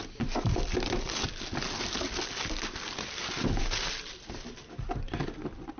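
Clear plastic shrink wrap being torn off a cardboard trading-card box and crumpled in the hand, a dense crinkling for about four seconds with a couple of dull knocks from the box being handled. The crinkling dies down to lighter handling noise near the end.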